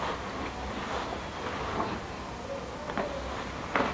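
Damp microfiber cloth being wiped over a white faux-leather sofa arm: soft, quiet rubbing strokes over a steady low hum, with one short click near the end.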